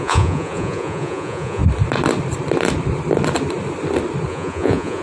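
Slate stone being chewed, a series of sharp, irregular crunches.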